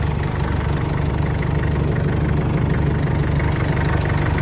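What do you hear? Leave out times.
Kubota tractor's diesel engine running steadily while pulling a tree stump on a chain.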